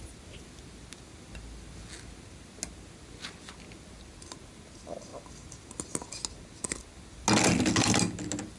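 Light plastic clicks and taps from small makeup and glitter containers being handled and opened. Near the end comes about a second of loud, dense rattling from a plastic glitter tube being worked over the plate.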